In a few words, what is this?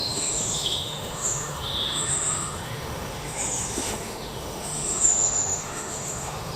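bird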